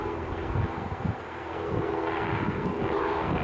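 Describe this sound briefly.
Boeing 737's jet engines running at low power: a steady hum made of several tones that shift in pitch now and then.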